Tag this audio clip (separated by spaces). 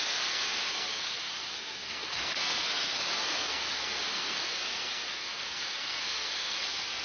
Waves Beach Field-Recording Sea